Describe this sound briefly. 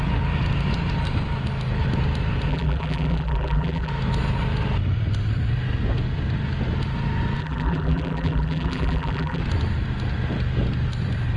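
Yamaha Ténéré 700's parallel-twin engine running steadily as the bike rides a grassy track, with tyre and wind noise underneath.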